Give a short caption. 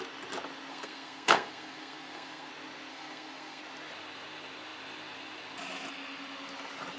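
Cooling fans of a 12-volt Peltier cooling module running with a steady hum and a low tone. A few short knocks from handling the bucket and thermometer come through it.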